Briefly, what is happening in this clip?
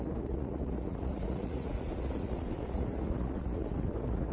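Strong wind buffeting the microphone in a steady low rumble, over waves washing and breaking against shoreline rocks.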